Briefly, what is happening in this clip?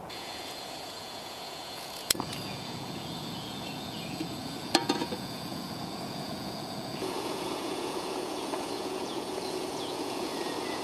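A few sharp clicks.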